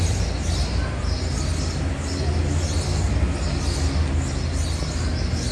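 Street ambience: a steady low rumble, with small birds chirping over it about twice a second.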